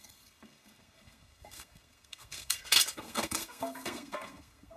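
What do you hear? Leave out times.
Metal tongs and hot raku-fired ceramic pieces clinking and clanking against a metal bin as the pieces are dropped into sawdust for post-firing reduction. Scattered knocks come first.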